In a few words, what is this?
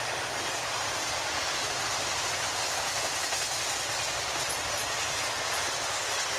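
freight train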